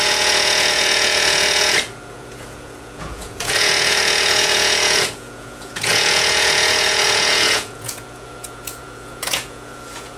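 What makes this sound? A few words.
overlock machine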